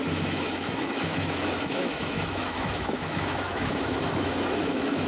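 A box carrying a rider sliding down a concrete path: a loud, steady scraping rumble.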